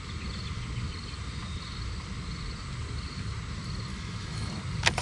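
Wind rumbling on the microphone, with faint high chirping and a short crackle a little over four and a half seconds in.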